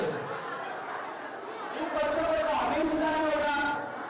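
A voice speaking into a handheld stage microphone, amplified through a PA; it is quieter in the first half and the talk picks up about two seconds in.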